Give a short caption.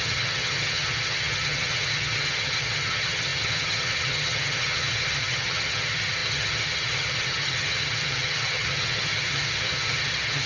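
Cirrus SR22's six-cylinder piston engine and propeller droning steadily in cruise flight, with a constant low hum under a loud, even rush of wind noise.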